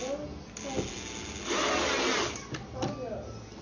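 Cordless drill/driver driving a hinge screw into a plastic cabinet dowel: the motor runs for about two seconds, louder in the second half, then winds down. The screw is only being started, to be finished by hand so the plastic dowel is not stripped.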